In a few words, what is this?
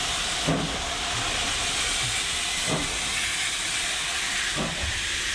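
steam train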